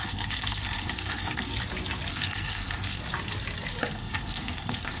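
Hot oil sizzling and crackling in a stainless steel pot as floured chicken thighs deep-fry. A single sharp click about four seconds in, as the next raw thigh goes into the oil.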